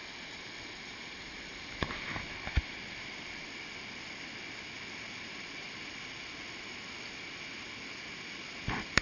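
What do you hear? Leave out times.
Steady rushing of whitewater pouring through a dam spillway into a rocky rapid.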